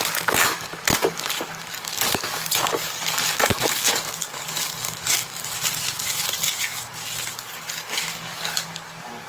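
Plastic bubble wrap crinkling and crackling as it is handled, with several sharp cracks in the first half, then softer rustling.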